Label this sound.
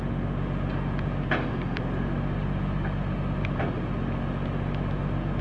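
engine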